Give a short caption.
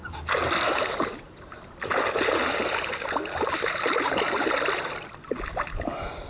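A hooked bass thrashing at the water's surface while being played on the line.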